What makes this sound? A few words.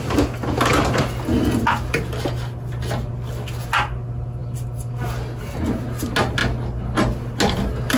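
power tool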